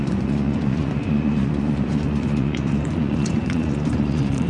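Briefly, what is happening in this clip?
Steady low rumble of a Tokaido Shinkansen bullet train running at speed, heard from inside the passenger car. Scattered small clicks of chopsticks and a plastic bento case on the tray table.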